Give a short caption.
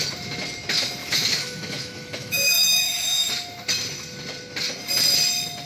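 Argo Bromo Anggrek express passenger coaches passing a level crossing, the wheels clacking over rail joints.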